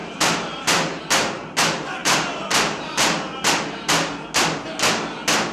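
Yup'ik frame drums struck in unison with thin sticks, a steady beat of about two sharp strikes a second, with voices singing along.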